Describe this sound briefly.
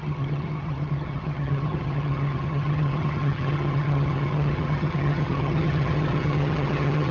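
Diesel locomotive of the Arjapurwo freight train approaching from behind, its engine a steady low throb with a faint whine above it, growing steadily louder as it nears.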